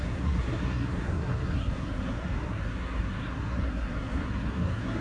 Karl Marx Allee is the showcase avenue of the DDR with a grand architectural conception meant to display the success of the state and socialist ideas. Today the street is under repair. Traffic lanes have been blocked off by lines of temporary red and white plastic barriers, cycle tracks have been enlarged during covid lockdowns and noticeably less traffic is flowing, passing in groups regulated by nearby traffic lights. It is surprisingly quiet, but the openness allows sound, particularly from Alexanderplatz, to fill the space. Three people sit on a bench under the straight rows of trees. A elderly women with a frame moves past in the leafy shade.
Deutschland